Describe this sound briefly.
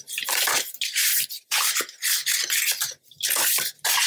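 Paper and chipboard tags being handled on a cutting mat: rustling, sliding and quick light taps as the tags are set into card pockets and pressed down.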